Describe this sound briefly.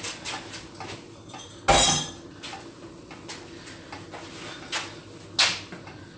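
Light clicks and ticks from a lidded saucepan on the stove.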